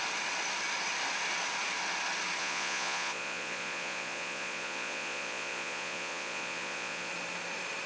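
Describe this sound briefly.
Hwacheon 6-inch chucker turning center cutting an aluminium (AL 6061) part with live rotary tools: steady whining tool-spindle tones over a constant machining hiss.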